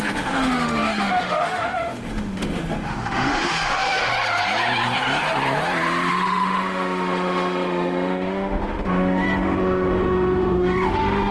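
Drift car sliding with its tires skidding: the engine's pitch swings up and down as the throttle is worked, then holds a steady high rev for the last several seconds.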